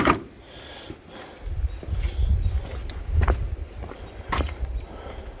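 A few light metal clinks of tools in a socket tray, then footsteps with a low, uneven rumble of the camera being carried.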